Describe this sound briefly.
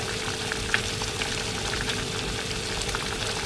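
Water with pacar cina (coloured tapioca pearls) boiling hard in an aluminium pot: a steady bubbling with many small irregular pops, over a faint steady hum.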